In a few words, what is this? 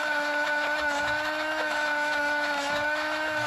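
RC car motor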